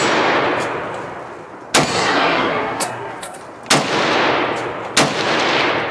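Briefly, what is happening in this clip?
A few light clicks of the rifle being handled.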